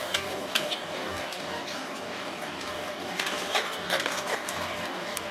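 Serval chewing and tearing at a chunk of raw lamb: irregular wet clicks and crunches, more frequent in the second half, over a steady hum.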